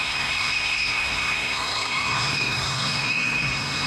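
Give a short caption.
Handheld power grinder spinning an abrasive disc against the steel edge of an axe head, a steady whine with a low hum.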